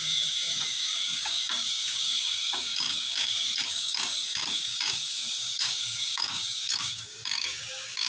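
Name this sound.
clicking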